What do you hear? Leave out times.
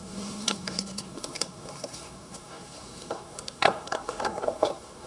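Scattered light clicks, taps and short metal scrapes as a new mechanical fuel pump is slid over its mounting studs and seated against the engine's timing cover on its spacer gaskets.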